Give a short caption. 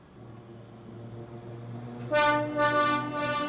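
Vintage Sydney 'Red Rattler' electric train passing with a low hum, sounding its horn in three short blasts in quick succession.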